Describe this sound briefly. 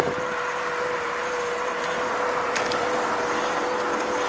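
Electric bike motor whining steadily at one pitch under tyre and wind noise.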